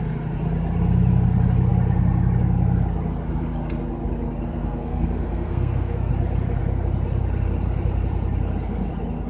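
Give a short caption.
Car engine and tyre noise heard from inside the cabin while driving: a steady low drone whose engine tones shift in pitch a few times.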